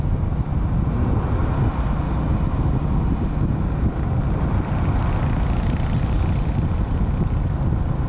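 Motorcycle engine running steadily at cruising speed, with wind and road noise from riding.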